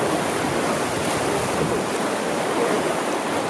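River rapids rushing and churning past the side of a riverboat: a steady, even rush of white water.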